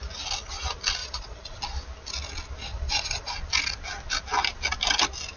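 Scissors snipping through paper: a faint, irregular run of short cuts, with one sharper, louder snip about four and a half seconds in.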